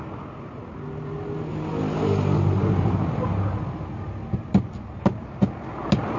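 Five sharp chops of a kitchen knife through roast pork onto the plate and table, about two a second near the end, after a low, steady engine hum from a passing vehicle earlier on.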